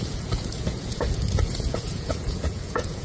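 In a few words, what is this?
mortar and pestle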